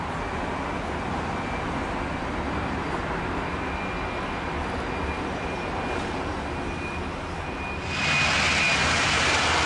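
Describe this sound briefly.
Boeing 767-300 freighter's twin jet engines at takeoff power on the takeoff roll.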